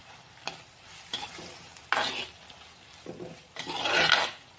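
Steel spoon stirring chopped onions and tomatoes in a frying pan, scraping the metal pan in several uneven strokes, the loudest scrape coming near the end.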